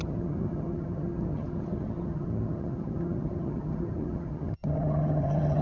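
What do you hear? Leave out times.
Steady hum of workshop machinery, a motor running with several held tones and a few faint clicks and knocks.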